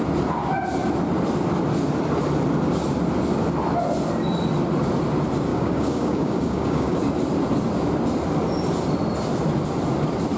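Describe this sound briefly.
Passenger train rolling into the station: a steady heavy rumble of wheels and carriages.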